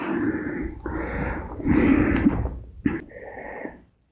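A man breathing close to the microphone: a string of noisy breaths about a second each, with a short click about halfway through.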